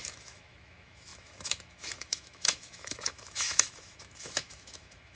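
Folded paper sheet being unfolded and handled: soft rustling with a few sharper crinkles scattered through.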